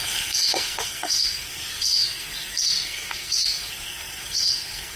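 A metal spatula clicks against an iron wok three times in the first second and a half while ginger and garlic are stirred in hot oil. Through it, a short high chirp repeats about once a second.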